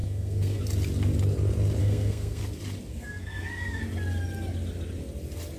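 A rooster crows once about two and a half seconds in, a single call that rises, holds and falls away. A loud low rumble runs underneath it.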